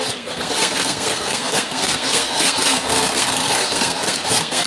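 Stihl petrol strimmer running and cutting weeds. The engine note surges up and down in quick, uneven bursts as the line works through the growth.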